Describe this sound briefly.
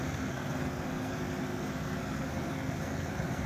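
Combine harvester engines running steadily.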